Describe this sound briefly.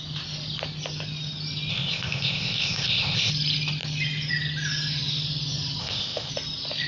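Birds chirping and twittering in the background.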